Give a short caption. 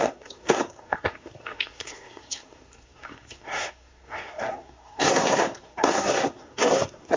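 A person slurping thin noodles out of a bowl of spicy beef noodle soup.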